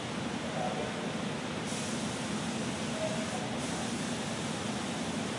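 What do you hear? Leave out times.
Paint spray gun hissing faintly in a paint booth.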